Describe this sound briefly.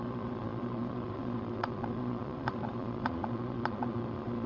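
Steady hum of an air conditioner running off a power inverter.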